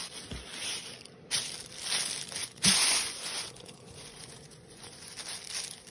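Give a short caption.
A mesh basketball jersey and a plastic bag being handled close to the microphone: rustling and crinkling.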